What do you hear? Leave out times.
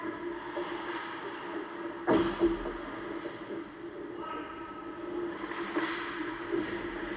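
Ice hockey game ambience in an arena: a steady low hum under scattered scrapes and clacks of skates and sticks on the ice, with players' voices calling out now and then.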